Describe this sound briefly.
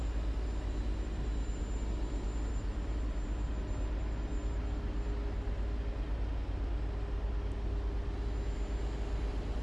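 Heavy diesel engines of an asphalt paver and the dump truck feeding it running together in a loud, steady drone.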